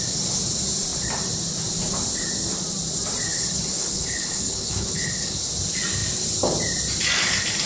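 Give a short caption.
A steady high-pitched insect chorus.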